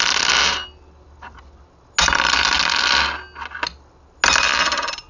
Sound effects > Objects / House appliances
METLImpt-Blue Snowball Microphone, CU Jaw Harp, Drops, X3 Nicholas Judy TDC
A jaw harp drops three times.
Blue-brand, Blue-Snowball, drop, foley, jaw-harp, metal